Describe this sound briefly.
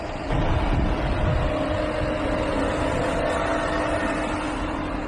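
Mercedes-AMG GLE 43's 3.0-litre twin-turbo V6 idling steadily, heard with the hood open. It is louder.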